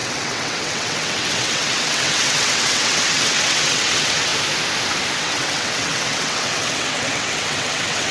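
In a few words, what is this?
waterfall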